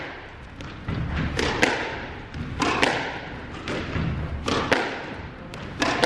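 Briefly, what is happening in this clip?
Squash rally: a string of sharp smacks as the ball is hit by the rackets and strikes the court walls, each echoing in the court, with short squeaks of shoes on the wooden floor.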